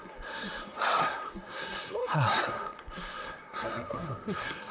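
A person breathing hard, out of breath from the climb, with about two puffs a second. There is a louder short vocal sound with falling pitch about two and a half seconds in.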